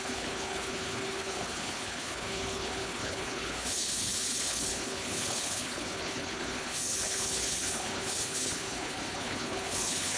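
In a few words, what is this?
CNC lathe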